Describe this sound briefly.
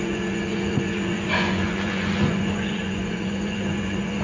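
Steady low electrical hum, with a few faint taps and scuffs from a baby monkey and a kitten tussling on a board top.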